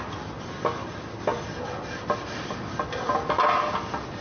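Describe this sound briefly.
Metal engine oil pan from a Nissan Qashqai 2.0 knocking lightly on a concrete floor as its flange is wiped down with a rag: short ringing clanks at irregular intervals, about eight in all.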